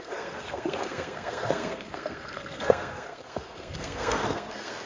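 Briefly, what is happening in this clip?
Stream water rushing and splashing close by as an angler wades, with the clicking of a spinning reel being cranked in against a hooked fish.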